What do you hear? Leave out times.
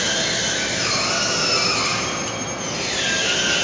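Metal-on-metal squealing at a guillotine paper cutter during knife installation.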